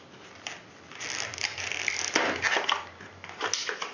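Clear plastic clamshell blister pack being pried open by hand: the stiff plastic crackles and crinkles, with a few sharp snaps as it pulls apart.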